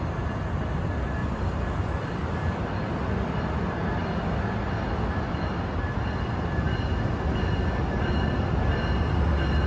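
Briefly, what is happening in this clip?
Locomotive-hauled NJ Transit commuter train pulling into the station: a steady rumble that grows louder and deeper as the locomotive arrives.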